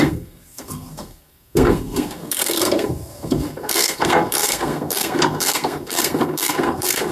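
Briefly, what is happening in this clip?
Hands working on the metal burner assembly of a Vaillant gas wall boiler: irregular clicks, scraping and rattling of metal parts.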